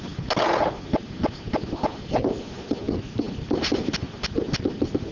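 Irregular taps and clicks of a pen tip on a hard writing surface as an equation is written, with one louder, noisier burst about half a second in.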